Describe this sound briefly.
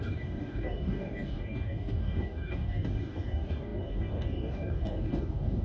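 Narrow-gauge railway carriage running along the track, heard from on board: a steady loud rumble with clicks and clatter from the wheels on the rails.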